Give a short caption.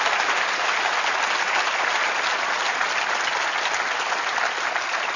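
A large audience applauding steadily.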